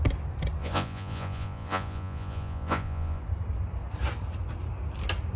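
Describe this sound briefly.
Lug wrench clinking and knocking on a car wheel's lug nuts as someone struggles to loosen them: about seven sharp, irregular clicks over a low steady rumble.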